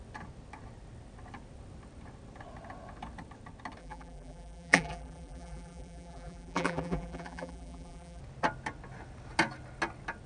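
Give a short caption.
Scattered small clicks and taps of wire ends and a tool against a metal electrical outlet box as wires are fitted to its terminals.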